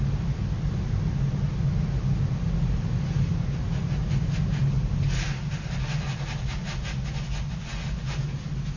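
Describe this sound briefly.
A steady low hum runs under everything, with scattered light taps and scrapes of a paintbrush.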